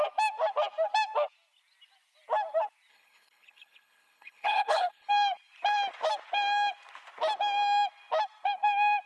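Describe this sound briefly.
Several whooper swans calling.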